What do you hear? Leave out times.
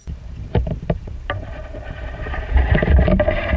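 Muffled underwater sound from a submerged camera: water swishing over a low rumble, with several dull knocks.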